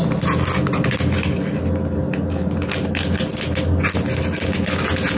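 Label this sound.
plastic bag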